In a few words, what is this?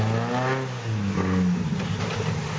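engine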